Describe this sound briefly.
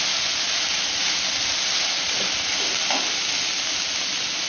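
Sliced onions sizzling in hot oil in a nonstick pot, stirred with a wooden spatula that clicks and scrapes against the pan now and then.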